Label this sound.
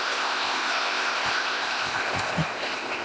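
applause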